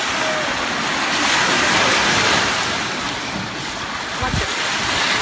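Small waves breaking and washing up a sandy beach, a steady rushing surf that swells and eases. A short low rumble of wind hits the microphone near the end.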